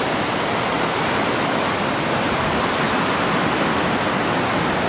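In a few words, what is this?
ocean waves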